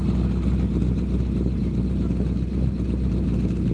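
Siata 208 CS Balbo coupé's Fiat 8V two-litre V8 idling steadily through its twin exhaust pipes.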